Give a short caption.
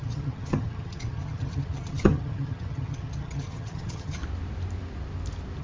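Fillet knife cutting through a red drum's flesh over its ribcage.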